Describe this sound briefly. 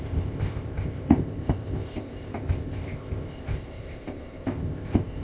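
Southeastern electric multiple-unit train rolling slowly through the station trackwork.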